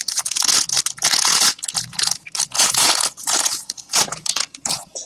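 Trading card packaging being torn open and crinkled, in quick irregular rips and crackles.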